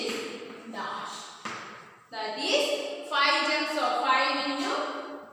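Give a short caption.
A woman talking, in phrases with short pauses between them.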